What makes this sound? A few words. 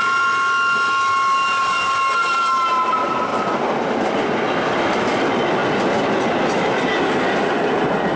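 subway train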